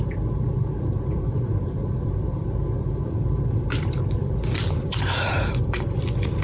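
A man drinking from a plastic water bottle: quiet swallowing over a low room hum, then a few louder rustles from about three and a half seconds in and one sharp click near the end as the bottle comes down.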